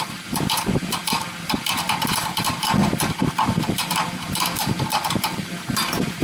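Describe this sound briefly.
Irregular light clicks and small metallic knocks of hands working the new attic fan motor and its clamping ring into place.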